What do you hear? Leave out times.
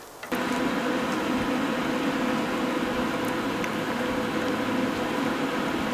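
A few faint clicks.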